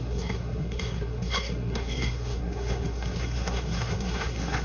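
Stainless steel balloon whisk stirring thick chocolate cake batter in a glass bowl, its wires clicking and scraping against the glass in quick irregular strokes.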